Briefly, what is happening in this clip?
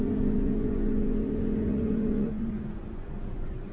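Daihatsu Applause's four-cylinder engine heard from inside the cabin, running at steady revs.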